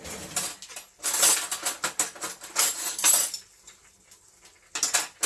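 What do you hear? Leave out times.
Cutlery and chopsticks rattling and clattering as someone rummages through a kitchen utensil drawer, in two long spells.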